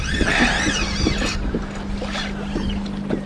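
Water slapping and knocking against a plastic kayak hull, with wind on the microphone, while a big hooked fish pulls the kayak. A brief high wavering whine comes in the first second and a half.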